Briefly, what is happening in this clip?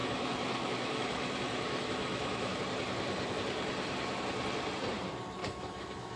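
Kearney & Trecker 2HL horizontal milling machine running a face mill through a cast iron straight edge, a steady mechanical drone with several fixed tones.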